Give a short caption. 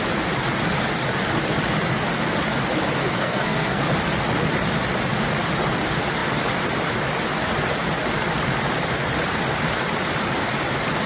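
Mountain stream running over rocks: a steady rushing of water.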